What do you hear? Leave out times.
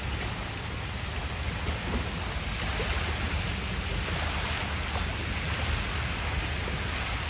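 Wind buffeting the microphone as a steady low rumble, over lake water splashing and lapping.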